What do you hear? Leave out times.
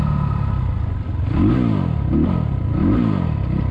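The 2020 SSR SR300 dirt bike's single-cylinder four-stroke engine, on a newly fitted Lectron carburettor, running and being revved in a string of quick throttle blips.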